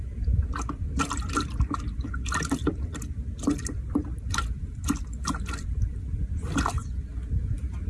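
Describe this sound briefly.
Water lapping and dripping against shoreline rocks over a low steady rumble, with scattered short clicks and rustles from handling fishing tackle and a caught fish.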